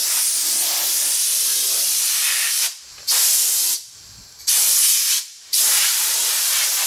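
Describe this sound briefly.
Compressed-air blow gun with a long wand hissing steadily as it blows over the table leaves.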